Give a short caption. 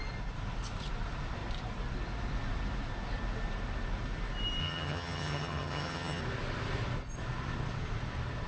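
Road traffic noise: a steady low rumble of passing vehicles and engines.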